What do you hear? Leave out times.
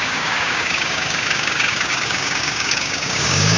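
Steady city road traffic: car engines and tyre noise.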